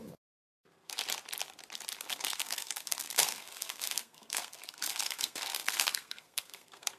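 Plastic film wrapper of a packaged Pokémon bread crinkling as it is handled and pulled open. The crinkling starts about half a second in and runs on in quick, irregular crackles.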